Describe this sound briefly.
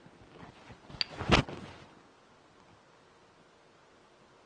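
A few clinks and knocks of glass bottles and a spoon against a small glass bowl and a wooden cutting board: a short ringing clink.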